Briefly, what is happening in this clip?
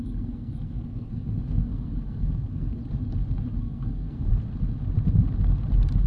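Mountain bike rolling along a gravel forest track: a steady low rumble of the tyres on loose gravel, with scattered sharp clicks and rattles.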